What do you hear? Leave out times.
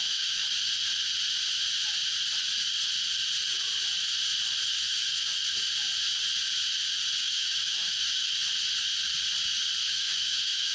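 Steady, unbroken high-pitched chorus of calling wild animals, a continuous drone with no pauses or changes.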